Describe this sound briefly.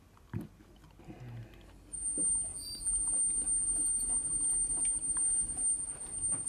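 High-pitched squeal of a Harley crankshaft flywheel assembly turning by hand between the truing stand's centers.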